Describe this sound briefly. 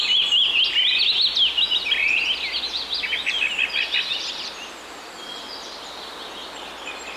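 Birds singing.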